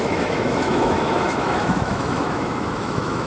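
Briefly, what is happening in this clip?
Loaded heavy trucks passing close by on a highway: diesel engines running, with tyre and road noise.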